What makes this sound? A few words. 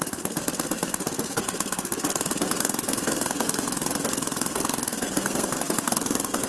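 model airplane engine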